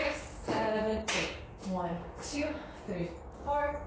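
Three sharp hand claps within the first second and a half, with a woman's voice counting out line-dance steps through the rest.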